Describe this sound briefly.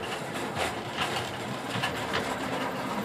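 Ride-on 1:8 scale model locomotive running on garden track.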